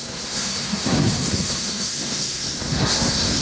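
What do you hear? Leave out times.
NZR A class 4-6-2 Pacific steam locomotive A428 moving slowly, steam hissing steadily from around its cylinders with a thin high whistle in the hiss and scattered low thumps.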